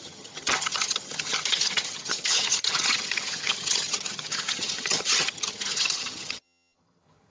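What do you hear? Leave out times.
Slime being squeezed and pressed by hand, making dense crackling and popping clicks.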